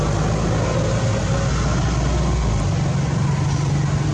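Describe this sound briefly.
Motor engine running steadily: a loud low rumble under an even hiss.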